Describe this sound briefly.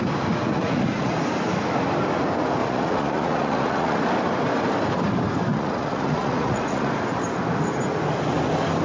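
Road traffic at a roundabout.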